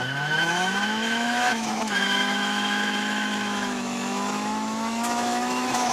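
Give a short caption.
Honda CRX race car's B20 VTEC four-cylinder engine, heard from inside the cabin. It is held at steady revs on the grid.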